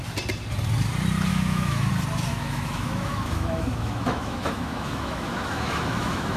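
A steady low engine hum that rises briefly about half a second in, with a few light clicks over it.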